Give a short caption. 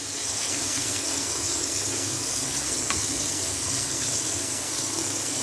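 Chicken 65 pieces deep-frying in hot oil in a kadai, a steady sizzle as the oil bubbles around them.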